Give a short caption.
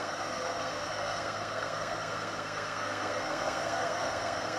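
Benelli 150S motorcycle riding on the road, heard through wind rushing over the mount-mounted camera's microphone.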